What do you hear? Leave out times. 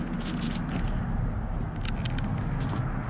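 Steady low rumble of passing road traffic.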